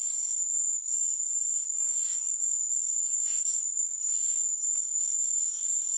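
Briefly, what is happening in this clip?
Insects droning.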